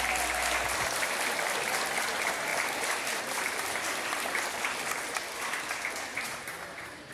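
Crowd applauding: many hands clapping in a dense, steady patter that thins out and fades near the end.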